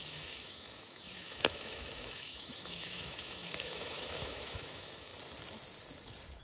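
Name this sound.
grill sizzle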